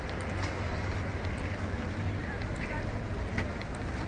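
Busy city street ambience: a steady low rumble of road traffic under the chatter of passing pedestrians, with some wind on the microphone.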